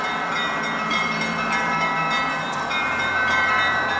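Church bells ringing: several bells sounding together, their tones overlapping and lingering, with fresh strokes coming in now and then.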